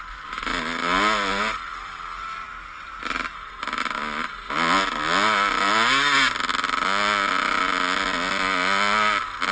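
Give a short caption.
Dirt bike engine revving up and down again and again, its pitch climbing and dropping with the throttle.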